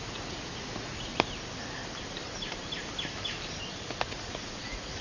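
Outdoor background noise with a small bird calling a quick run of about six short, high, falling chirps around the middle, and two sharp clicks.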